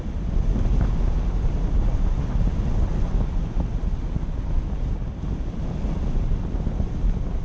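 Wind buffeting the microphone of a camera on a moving car, an even low rumbling noise with the car's road noise under it.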